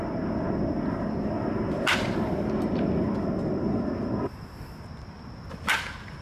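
Baseball bat striking pitched balls in batting practice: two sharp cracks about four seconds apart. A steady rushing noise runs under the first crack and cuts off abruptly before the second.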